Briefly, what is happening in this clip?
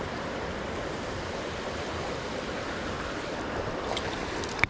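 Shallow mountain stream flowing steadily over a rocky, stony bed.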